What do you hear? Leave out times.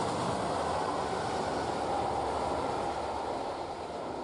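Diesel-hauled freight train passing: the locomotive's engine and the wagons' wheels running over the rails.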